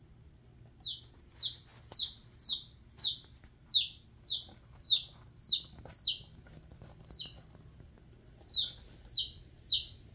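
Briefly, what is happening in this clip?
Domestic chick peeping.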